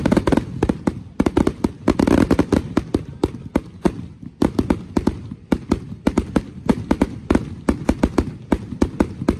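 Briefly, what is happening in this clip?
Finale barrage of a fireworks display: a loud, dense, continuous run of shell bursts and crackle.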